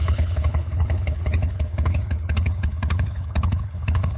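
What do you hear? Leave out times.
Carbureted 1998 Harley-Davidson Fat Boy's Evolution V-twin.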